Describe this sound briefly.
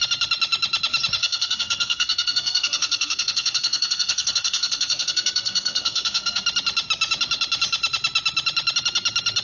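Oriental dollarbird (tengkek buto) giving its long cackling call, ngekek panjang: a rapid, unbroken stream of harsh pulses at a slightly wavering pitch.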